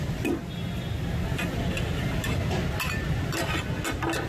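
Two flat steel spatulas clanking against each other and the iron griddle in the takatak rhythm, about seven irregular strikes, over the steady sizzle of meat, tomatoes and garlic steaming on the hot plate.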